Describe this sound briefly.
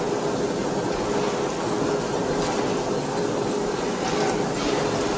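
D53K CNC radial-axial ring rolling mill rolling a red-hot forged steel ring.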